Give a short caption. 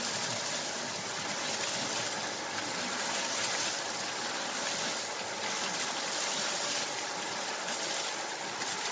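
Homemade bucket water wheel running in a creek: steady rushing and splashing of water pouring through the buckets, with the chain-and-sprocket drive to the generator running beneath it and a faint steady tone.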